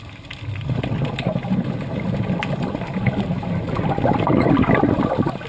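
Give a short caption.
Scuba regulator exhaust bubbles heard underwater.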